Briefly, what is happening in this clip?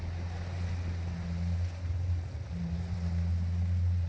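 Yamaha WaveRunner jet ski's engine running steadily at trolling speed, a constant low drone, with water washing along the hull.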